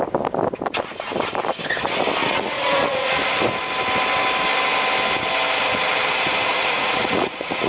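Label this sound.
car engine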